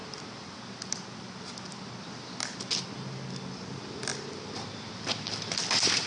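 Metal crutches tapping on asphalt a few times, then a quick run of sharp knocks and a clatter about four and a half to five and a half seconds in as the man falls and the crutches hit the road.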